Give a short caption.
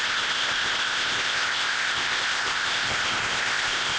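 Loud, steady rush of wind noise on a motorcycle-mounted camera's microphone at highway speed, distorted into a crackling hiss with no engine note coming through.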